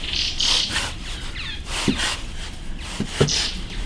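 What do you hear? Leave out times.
Small birds chirping on and off, while a cleaver cuts a log of dough on a floured wooden chopping block, each cut ending in a dull knock on the wood.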